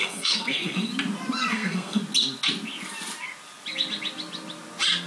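Budgerigar warbling and chattering: a quick run of chirps, clicks and short rising-and-falling whistles, with a short lull a little before four seconds in.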